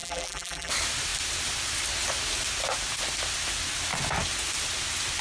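An oracle card deck being shuffled by hand: scattered soft card taps and flicks, the loudest a short cluster about three-quarters of the way through, over a steady background hiss.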